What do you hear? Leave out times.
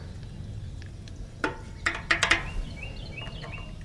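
Small metallic clicks in a few quick clusters as the rocker arms of a Caterpillar D3 dozer's four-cylinder diesel are worked by hand to check valve clearance. The exhaust valves being checked have a little play.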